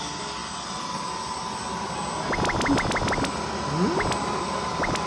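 Dyson cordless stick vacuum with a soft roller floor head running steadily, a hiss with a high steady whine. About halfway through comes a quick run of sharp clicks, then a few single clicks later.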